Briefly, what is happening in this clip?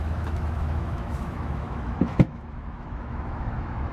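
Steady motor-vehicle engine hum, with a few short sharp knocks.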